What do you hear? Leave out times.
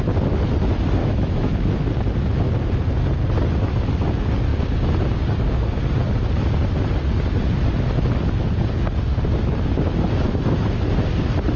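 Car driving at a steady cruising speed: a constant low rumble of tyre, road and wind noise that does not change.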